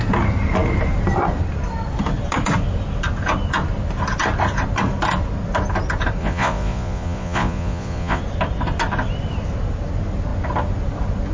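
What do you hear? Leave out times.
Irregular plastic clicks and taps from hands fastening cable ties and fitting plastic trim pieces at a car's grille and radiator cover.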